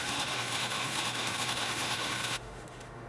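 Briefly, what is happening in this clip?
Industrial post-bed sewing machine with a roller presser foot stitching through a nylon and leather sneaker upper.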